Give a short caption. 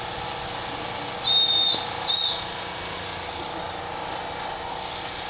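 Whistle blasts used as drill signals.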